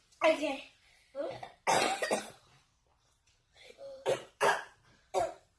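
A child coughing in short, separate bursts, about six in all, with a pause of about a second in the middle.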